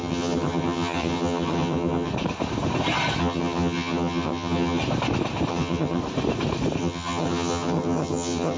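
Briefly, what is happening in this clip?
Passenger train coach running at speed, heard from its open doorway: a steady rumble of wheels on rails with rapid clickety-clack from the wheels over the rail joints.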